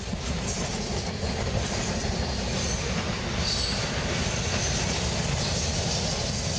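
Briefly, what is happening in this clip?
A freight train's tank cars and boxcars rolling past close by: a steady loud rumble of steel wheels on the rails.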